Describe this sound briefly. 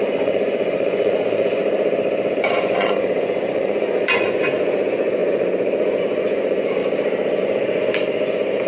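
A few light metal clinks of a wire frying skimmer against a steel kadai and a plate.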